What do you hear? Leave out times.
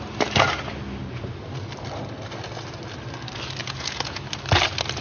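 Plastic grocery bags rustling and crinkling as they are handled, in several short bursts.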